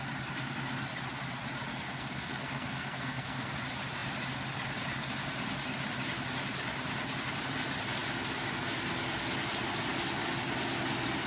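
Claas combine harvester running steadily as it cuts a standing cereal crop, its engine and threshing machinery making a continuous drone with a strong low hum.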